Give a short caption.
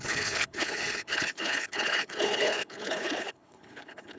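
A turning tool cutting a spinning dogwood bowl on a wood lathe.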